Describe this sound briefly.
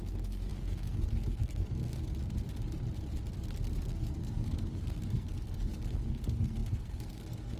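Steady road and tyre noise of a car driving on a wet highway, heard from inside the cabin, with rain hitting the windshield.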